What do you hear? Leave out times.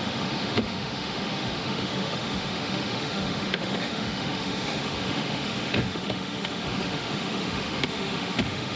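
A steady mechanical drone.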